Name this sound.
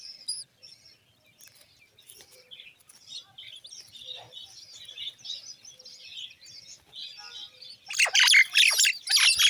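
bird chicks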